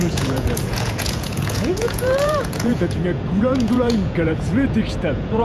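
Anime dialogue from the episode's soundtrack, characters talking at a lower level than the reactor's voice, with scattered faint clicks in the first half.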